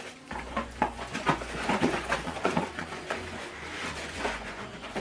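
Cardboard box and plastic-bagged cables being handled: irregular rustling with light knocks and taps.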